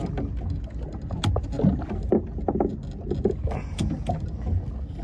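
Freshly caught fish landing on a fiberglass boat deck and flapping: a scatter of sharp knocks and slaps, the loudest about two seconds in, over a low rumble.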